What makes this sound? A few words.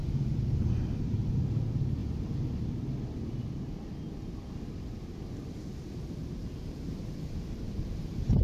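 wind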